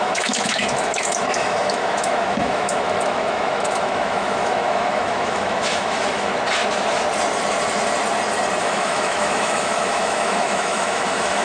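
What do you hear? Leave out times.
Kitchen tap running steadily, filling the emptied Ragu sauce jar with water.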